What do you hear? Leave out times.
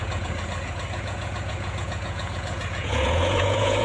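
JCB backhoe loader's diesel engine running, rising and falling in pitch and loudness as the machine works.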